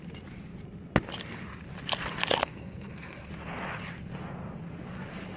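Dry, gritty lumps of sandy clay crushed and crumbled by hand onto loose dirt: a sharp crack about a second in, a cluster of gritty crackles around two and a half seconds, then a soft hiss of grit pouring down.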